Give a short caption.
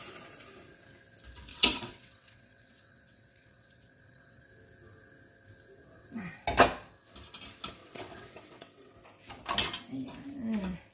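Metal spoons clinking and scraping against a stainless steel pot while stirring drained pasta: a string of sharp knocks, a couple of loud ones early.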